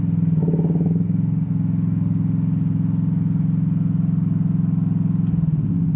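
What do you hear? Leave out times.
Small engine of an AGT Industrial L12 micro excavator running steadily while its hydraulic arm works, the note shifting briefly under load a couple of times.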